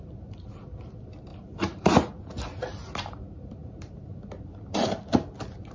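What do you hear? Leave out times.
Packing tape on a cardboard shipping box being cut and torn open, heard as scattered short scrapes, clicks and tearing sounds.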